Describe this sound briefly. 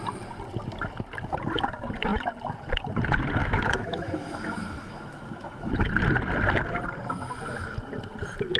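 Scuba divers' exhaled breath bubbling out of their regulators, heard underwater.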